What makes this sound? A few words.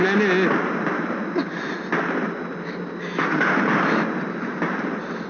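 gunfire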